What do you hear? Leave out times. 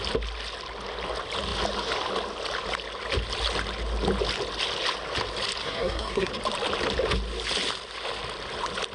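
Waves slapping and splashing against a sea kayak's hull in 4–5 foot rollers, with a headwind buffeting the microphone in a low rumble that comes and goes.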